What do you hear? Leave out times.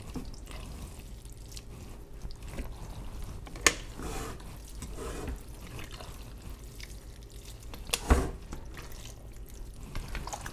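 Spaghetti being stirred and tossed through a thick beef bolognese sauce in a pot: soft wet squelching, broken by scattered sharp clicks of a spatula and metal tongs against the pot.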